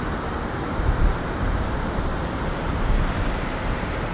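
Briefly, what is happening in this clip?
Snowstorm wind blowing in gusts.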